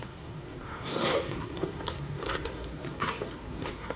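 A person chewing a mouthful of cucumber and dill salad in sour cream, with a few soft, irregular crunches. There is a short click at the very start as the forkful goes in.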